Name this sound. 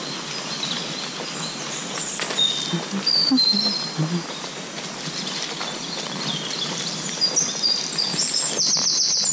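birdsong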